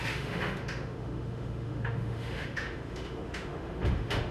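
Oven door being opened and a metal sheet pan drawn out over the wire oven rack: a rustle at the start, a few light metallic clicks and rattles, and a heavier knock about four seconds in, over a low steady hum.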